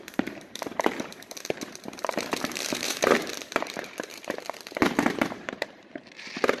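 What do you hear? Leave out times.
Fireworks and firecrackers going off around the neighbourhood: a dense, irregular run of sharp pops and crackles, ending in one very loud blast.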